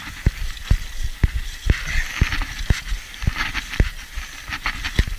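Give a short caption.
Mountain bike ridden over a bumpy dirt trail: irregular knocks and rattles from the bike, over a low rumble of wind on the microphone.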